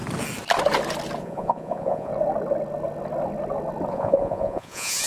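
Muffled gurgling of water heard underwater in a stony river. About four and a half seconds in it gives way abruptly to a brighter rushing hiss of water at the surface.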